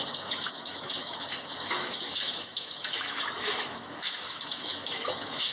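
Tap water running and splashing over a copper jug as it is rinsed clean, spraying onto a granite sink, with a few light splashes and knocks.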